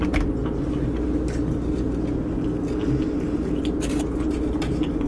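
Close-up chewing and wet mouth sounds of a person eating chicken wings, with scattered sharp clicks and smacks, the loudest right at the start and a cluster about four seconds in. A steady low hum runs underneath.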